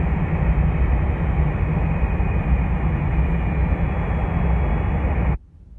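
Loud, steady cabin noise of a Boeing 747-400 jetliner, its jet engines and rushing air, with a deep rumble underneath. It cuts off suddenly near the end.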